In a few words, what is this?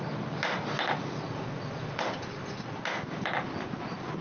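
hammer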